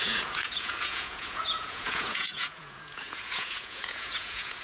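Spade digging into garden soil: a few sharp scraping strikes, the blade catching on a tree root in the hole.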